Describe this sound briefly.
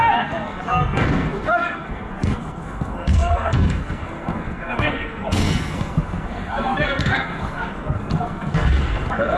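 Players shouting and calling to each other during a small-sided football game, with repeated sharp thuds of the ball being kicked, a few of them loud.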